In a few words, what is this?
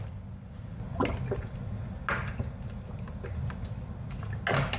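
pouring oil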